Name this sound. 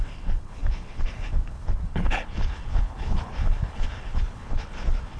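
footsteps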